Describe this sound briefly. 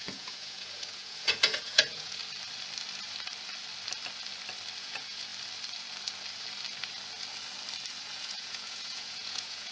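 Tomatoes, spring onions and spices frying in a steel pot, a steady sizzling hiss, with a few sharp clicks and knocks now and then.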